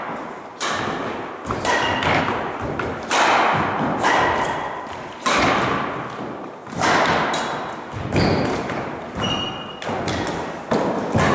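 Badminton rally: rackets striking the shuttlecock about once a second, each sharp hit echoing in the gym, with short sneaker squeaks on the wooden floor between hits.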